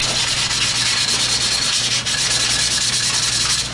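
Green Scotch-Brite pad scrubbed quickly and steadily along a wooden saw handle coated in boiled linseed oil, polishing off the raised whiskers of grain between coats. One sharp click about two seconds in.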